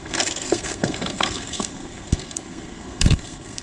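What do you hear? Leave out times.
Irregular crunches, cracks and knocks over a steady rushing noise.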